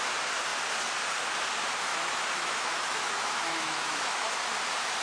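Rain pouring steadily onto a corrugated sheet roof overhead, heard as a loud, even hiss that fills the room.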